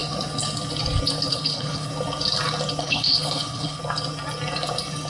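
Cherry hand pies deep-frying in oil at about 375°F in a Dutch oven: a faint, even bubbling sizzle with scattered small pops and crackles, the loudest a little after the halfway point.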